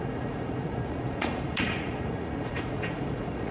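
A snooker cue tip strikes the cue ball with a sharp click, then the cue ball clicks against a red about a third of a second later. Two much fainter knocks follow about a second after that, as the red is potted.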